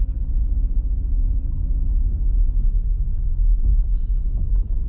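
A car driving slowly, heard from inside the cabin: a steady low rumble of engine and road noise, with a faint even hum through the first half.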